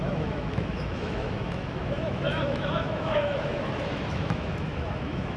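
Men's voices calling out across an outdoor hard-court football pitch over a steady urban hum, with a few sharp thuds of the ball being kicked on the hard surface.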